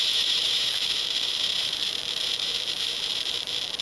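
CD V-700 Geiger counter clicking so fast that the clicks run together into a steady hiss. The hiss fades and thins into separate, sparser clicks from about halfway, as the count rate falls with distance from a person dosed with radioactive iodine-131.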